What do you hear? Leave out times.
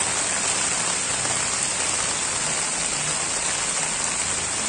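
Heavy tropical rain pouring steadily onto a flooded street, a dense, even hiss of drops striking standing floodwater and wet pavement.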